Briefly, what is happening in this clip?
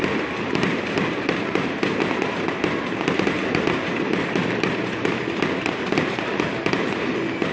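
Fireworks display: a continuous dense run of crackling and popping from aerial shells and ground fountains, full of sharp cracks with no pause.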